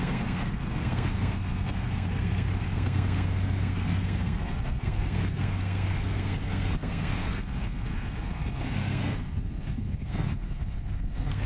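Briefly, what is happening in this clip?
KiHa 31 diesel railcar pulling out of a station, its diesel engine running under power and the low engine note shifting in pitch as it gets under way, over a steady hiss of noise.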